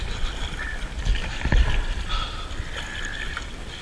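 Kayak paddling on calm water: paddle blades dipping and splashing, with water running and dripping off them, and a stronger stroke about halfway through. A low rumble sits under it on the helmet-camera microphone.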